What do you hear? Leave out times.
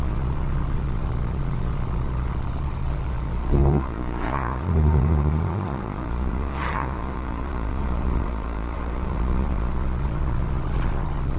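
Mazda MX-5's four-cylinder engine running through its stock exhaust on an uphill drive. The engine note steps up and down in pitch several times as the throttle and revs change.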